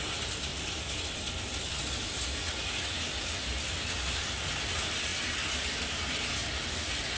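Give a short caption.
N scale model train running on its track: a steady small-motor whir with fine, rapid clicking of the wheels over the rails.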